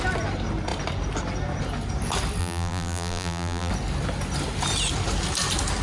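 Outdoor street ambience recorded on the move: a steady low rumble with faint voices of passers-by, and a few sharp clicks, the loudest just before the end.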